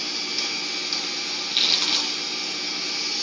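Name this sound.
machine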